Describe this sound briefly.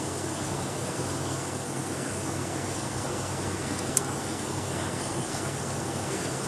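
Steady drone of an airliner cabin.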